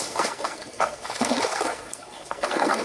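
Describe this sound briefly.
Shallow stream water splashing and sloshing in irregular swishes as a person wades through it, pulling a submerged fish trap by its rope.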